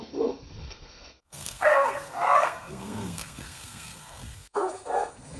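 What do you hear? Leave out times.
Hunting dogs barking at a wild boar held at bay.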